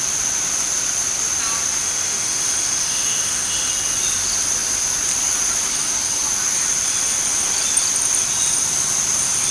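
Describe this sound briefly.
Steady high-pitched insect drone in forest, a constant shrill buzz throughout.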